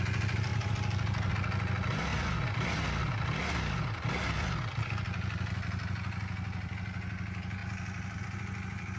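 Ducati Panigale V4S's 1103 cc V4 engine idling steadily, running for the first time from new, with four quick throttle blips about one and a half to four and a half seconds in before it settles back to idle.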